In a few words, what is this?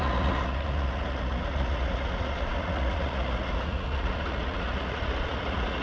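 truck engine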